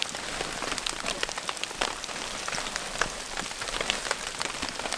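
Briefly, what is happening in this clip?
Heavy rain falling steadily.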